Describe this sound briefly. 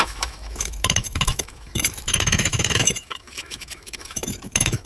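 Intermittent scraping and scratching of a hand tool on brick and mortar, as loose mortar is cleared from a hole in brickwork.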